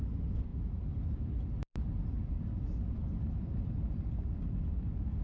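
Jet airliner cabin noise in flight: a steady low rumble of engines and rushing air heard from a window seat. It cuts out completely for a split second about two seconds in.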